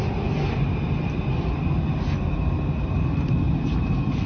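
Cabin noise of a Taipei Metro 341-type train running between stations: a steady low rumble with a constant high whine over it and a few light clicks.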